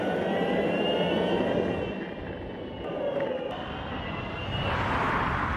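Electric skateboard rolling over asphalt: the motor's whine slowly drops in pitch over the wheels' rumble, with wind on the microphone. A brighter hiss rises near the end.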